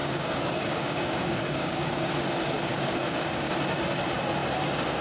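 Boeing 737-700's CFM56-7B turbofan engines running at taxi power: a steady jet rush with a low hum underneath, not rising.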